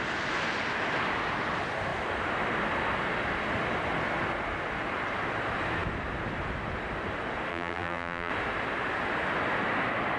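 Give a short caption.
Boeing 767 airliners' twin jet engines on landing approach: a steady jet rush mixed with uneven low wind rumble on the microphone.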